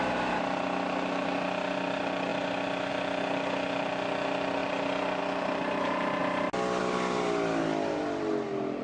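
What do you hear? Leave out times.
Philips DP70 70mm film projector running with a steady mechanical hum of several tones.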